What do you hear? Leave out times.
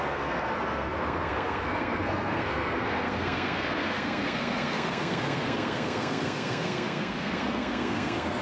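Boeing 787-8 Dreamliner on final approach passing low overhead, its Rolls-Royce Trent 1000 turbofans making a steady jet rumble.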